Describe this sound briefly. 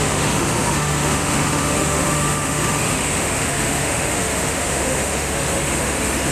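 Combine harvester working in the crop: its engine and threshing machinery run with a loud, steady mechanical din that holds unchanged throughout.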